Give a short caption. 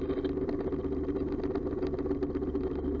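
Yamaha Wave Raider 1100's three-cylinder two-stroke engine running steadily at speed under throttle.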